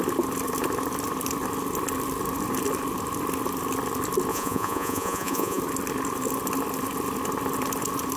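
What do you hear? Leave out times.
Underwater coral-reef ambience: scattered sharp clicks and crackles, typical of snapping shrimp, over a steady hum and water noise.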